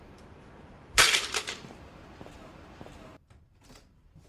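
A sudden loud crack about a second in, followed by a quick clatter of a few more sharp hits within half a second, over a steady background hum that drops away near the end.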